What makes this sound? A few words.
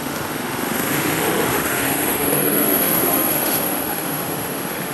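vehicle engine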